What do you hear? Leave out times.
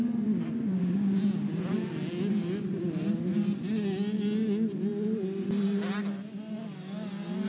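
Two-stroke motocross bike engines racing, their pitch rising and falling as riders work the throttle over the jumps, with more than one bike heard at once.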